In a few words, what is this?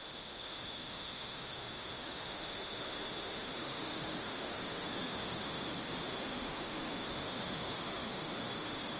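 hiss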